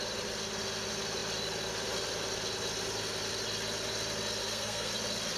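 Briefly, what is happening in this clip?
John Deere tractor diesel engine idling steadily.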